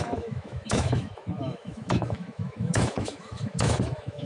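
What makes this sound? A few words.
hammer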